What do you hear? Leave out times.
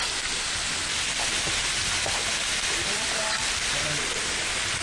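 Pork offal sizzling on a flat iron griddle as it is stirred and turned, a steady frying hiss broken by frequent sharp clicks and scrapes of metal spatulas on the plate.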